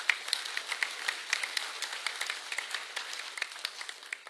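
Audience of students applauding: many hands clapping at once, thinning out and fading away near the end.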